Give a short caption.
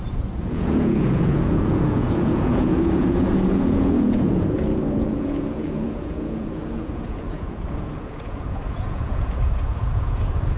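City street ambience.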